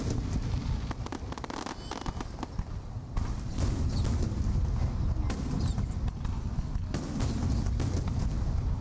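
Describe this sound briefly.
Aerial firework shells bursting in rapid succession, a starmine barrage: many booms, close together and overlapping, over a continuous low rumble.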